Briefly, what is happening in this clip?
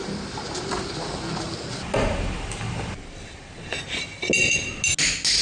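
Hammer striking a steel hand punch through a leather strap: short groups of three or four sharp metallic blows.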